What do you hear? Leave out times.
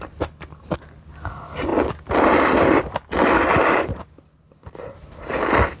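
Close-miked eating: steady crunchy chewing of garlic kimchi, with many small crunches.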